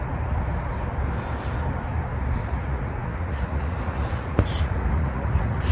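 Insects chirping faintly in a high-pitched, evenly repeating pulse, over a low rumble, with a couple of light clicks in the second half.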